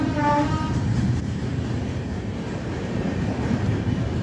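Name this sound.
train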